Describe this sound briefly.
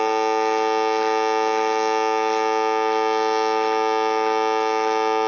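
AC TIG welding arc on aluminum plate, run at high amperage.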